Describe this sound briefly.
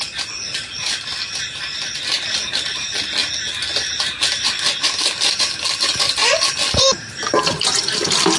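A metal spoon stirring a thick chicken curry in a pressure cooker pot.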